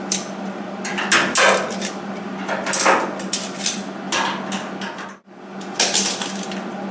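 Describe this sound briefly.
Locking pliers (Vise-Grips) being unclamped from a tack-welded steel fender panel: a string of sharp metallic snaps and clanks as the jaws release and the pliers knock together, over a steady low hum.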